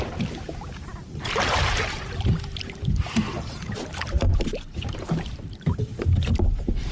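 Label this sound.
water splashing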